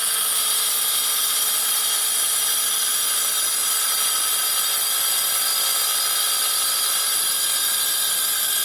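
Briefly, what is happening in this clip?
Evolution R210SMS sliding mitre saw running at full speed with a diamond blade, grinding steadily through a perforated clay brick.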